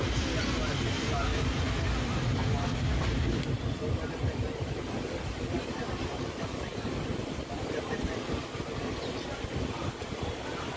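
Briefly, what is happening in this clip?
Moving passenger train heard from an open coach doorway: a steady rumble of wheels on the track with rushing air.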